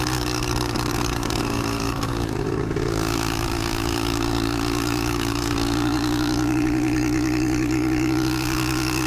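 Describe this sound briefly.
Small Harley-Davidson motorcycle engine running at a steady, high throttle while riding at road speed, with wind rushing over the handlebar microphone.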